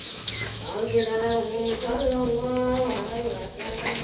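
Small birds chirping in a quick run of short, falling chirps, with a long steady voice-like tone held for about two seconds in the middle.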